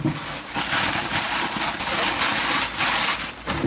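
Rustling and crinkling of packing paper and bubble wrap, with cardboard scraping, as a stuffed mailing box is handled. It starts suddenly.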